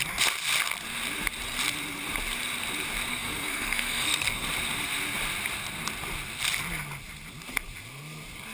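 Racing jet ski running at speed, heard through heavy wind rush, the engine note wavering up and down with the throttle. Several sharp knocks come through as the hull hits chop and wakes.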